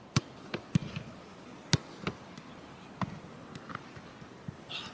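Footballs being kicked during a pre-match warm-up: a series of sharp thuds at irregular intervals, about seven of them.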